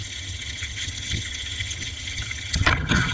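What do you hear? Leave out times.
Underwater sound: a quiet hiss with scattered faint clicks.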